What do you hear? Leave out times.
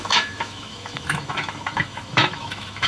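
Sharp metallic clicks and knocks as a steel pin is worked into the leg socket of a Harbor Freight 2-ton engine hoist, steel rattling against the square steel tubing.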